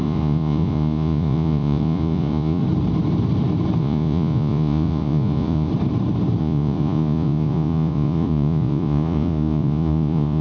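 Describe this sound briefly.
A Boeing 777's twin jet engines at takeoff power, heard inside the cabin.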